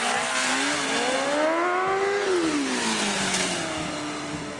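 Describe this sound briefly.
Sport motorcycle engine revving.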